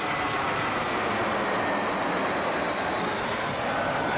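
Jet airliner's engines passing low overhead: a loud, steady rush with faint whining tones.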